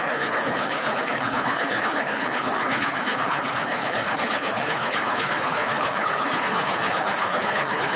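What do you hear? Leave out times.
Norfolk & Western 611, a Class J 4-8-4 steam locomotive, working hard upgrade. Its sound grows steadily louder as it approaches.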